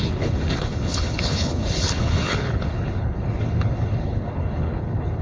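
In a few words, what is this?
handling noise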